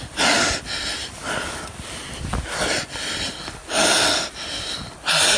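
A person breathing hard after running, with loud, noisy breaths about once a second.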